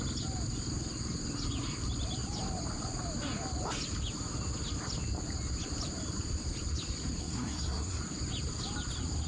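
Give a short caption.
Insects trilling steadily at a high pitch, with many short arching chirps repeated in quick runs over the top.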